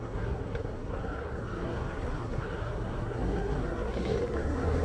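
Honda CT110 postie bikes' 105cc single-cylinder four-stroke engines running as the bikes pull away, getting gradually louder.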